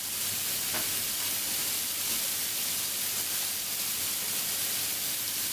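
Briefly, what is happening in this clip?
Cubes of pork belly sizzling steadily in a non-stick frying pan, with light ticks and scrapes of wooden chopsticks turning the pieces.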